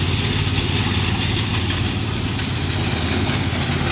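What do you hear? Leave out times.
Honda GX690 V-twin engine of a Tsuzumi TMG36 ride-on power trowel running steadily as the machine is driven around with its rotors turning.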